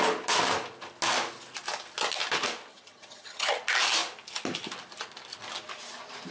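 Clear plastic sheeting crinkling and rustling in irregular bursts as it is handled off a roll, with a sharp light knock about halfway through.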